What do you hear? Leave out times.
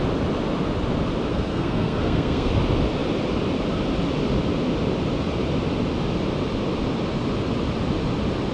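Steady wash of ocean surf mixed with wind rumbling on the microphone.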